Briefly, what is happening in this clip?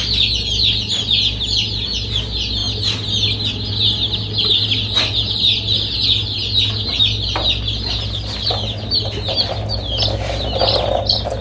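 A group of baby chicks peeping without pause, many short, high, falling chirps overlapping one another. A low steady hum runs underneath, with a few light clicks.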